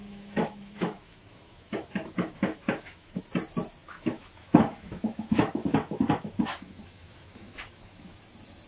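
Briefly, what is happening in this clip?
Meat grilling over an open wood fire.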